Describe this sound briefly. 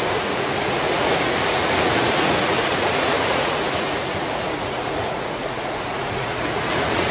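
Ocean surf: small waves breaking and washing up over a sandy beach between lava rocks. It makes a steady rushing wash that swells and eases with the waves.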